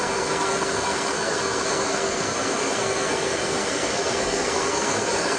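Steady in-flight aircraft noise heard from aboard an aircraft: a constant rushing drone with a faint steady hum, unchanging throughout.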